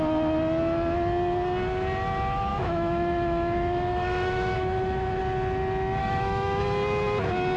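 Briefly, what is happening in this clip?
F1000 open-wheel race car's 1000cc motorcycle engine at full racing speed, heard from the cockpit. The engine note climbs steadily through each gear and drops sharply at each gearchange, several times over.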